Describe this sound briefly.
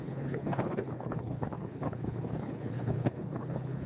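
Snowmobile engine running steadily while the sled travels along a snowy trail, heard from the rider's seat, with wind on the microphone.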